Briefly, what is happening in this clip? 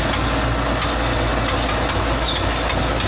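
Diesel engine of a tracked drainage tile plow running steadily as it pulls the plow through a field laying corrugated drainage tubing, with a low rumble and a steady whine.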